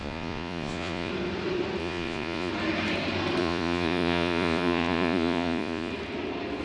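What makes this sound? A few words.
footsteps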